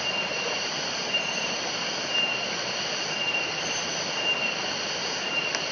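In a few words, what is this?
insects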